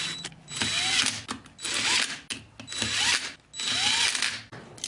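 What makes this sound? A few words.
power drill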